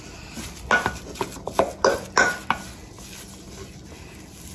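Wooden spoon knocking and scraping against a stainless steel mixing bowl while thick choux pastry dough is spread around it to cool: about six sharp knocks in quick succession starting about a second in, the louder ones followed by a short metallic ring from the bowl, then only faint scraping.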